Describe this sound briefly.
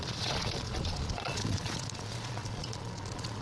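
Freshly lit charcoal briquettes crackling.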